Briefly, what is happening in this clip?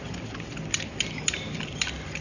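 A spoon stirring a thin yogurt-and-spice marinade in a glass bowl, making a wet, sloshing scrape with a few light clicks.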